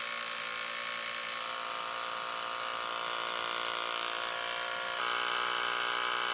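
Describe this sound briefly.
Parkside PAMFW 12 D4 12V cordless oscillating multi-tool running with no load, a steady motor whine.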